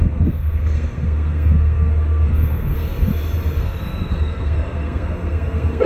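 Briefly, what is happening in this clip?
CSX local freight train, an EMD GP40-2 diesel locomotive with a road slug, approaching with a steady low rumble.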